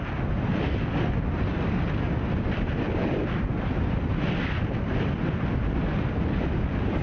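Wind buffeting the microphone of a bicycle-mounted camera while riding along a road: a steady low rumble.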